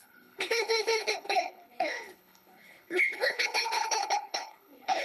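A toddler laughing in two long runs of quick, high-pitched belly laughs, one starting about half a second in and one about three seconds in, with a shorter laugh between them.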